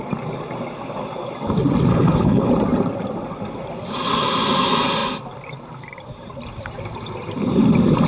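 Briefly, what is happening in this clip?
Scuba diver breathing through a regulator.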